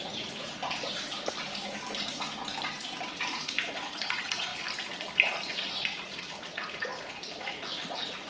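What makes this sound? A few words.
water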